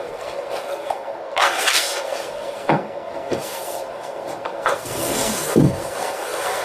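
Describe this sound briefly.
Handling sounds: scattered light knocks and rustles.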